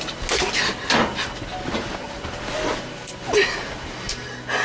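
A woman in labour breathing hard through pain, with a brief groan about three and a half seconds in. A few sharp knocks and rustles of movement on the bed come in between.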